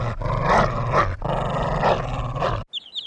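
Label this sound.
farm animals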